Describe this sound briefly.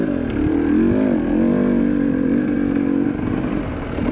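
Dirt bike engine revving up and down over and over as the bike is ridden along a trail, its pitch rising and falling with the throttle.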